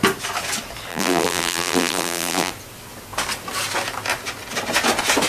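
Unpacking noises: scattered knocks and clatter of items handled on a countertop, with a loud scraping rustle of packing material for about a second and a half near the middle as the espresso machine is worked out of its foam insert.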